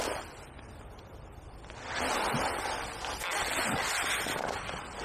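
Water splashing as a hooked bream is drawn into a landing net, in two bursts, with a few light clicks and knocks near the end.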